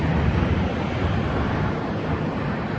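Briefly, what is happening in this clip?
City road traffic: cars running and passing in a steady stream of engine and tyre noise.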